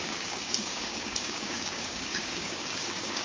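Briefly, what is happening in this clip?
Steady heavy rain falling into a flooded alley, splashing on standing water.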